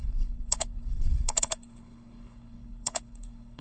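Sharp clicks from computer controls as the Start menu is opened: single clicks and a quick run of three or four, over a steady low hum, with a low rumble in the first second and a half.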